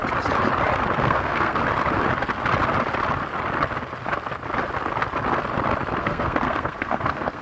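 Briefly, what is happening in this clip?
Wind and road noise from riding a motorcycle at speed, a steady loud rush.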